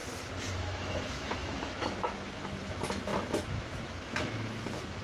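Hard plastic tricycle seat being handled and turned over, giving a string of light knocks and clicks, the sharpest near the end, over a steady low hum.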